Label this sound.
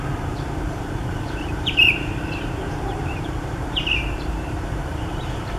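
bulbul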